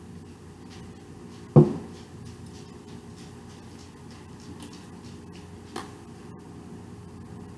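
Handling knocks: one sharp knock about one and a half seconds in and a faint tap about five and a half seconds in, over a steady low room hum.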